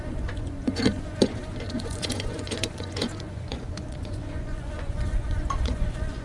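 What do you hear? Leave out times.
Hands handling a raw mantis shrimp and rubbing a crumbly grated stuffing onto its shell: scattered small clicks and crackles of shell and crumbs.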